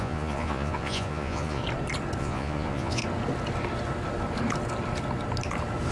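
A man chewing a sandwich: faint, scattered small clicks of eating over quiet room tone.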